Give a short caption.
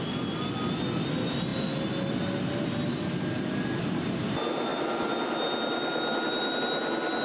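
Helicopter turbine engine heard from inside the cabin with its doors off, its whine climbing slowly and steadily in pitch as it winds up.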